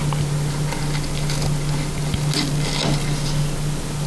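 Small paperboard box being opened by hand: faint rubbing of card, with two sharp little snaps about half a second apart in the second half as the flaps come free. A steady low hum runs underneath.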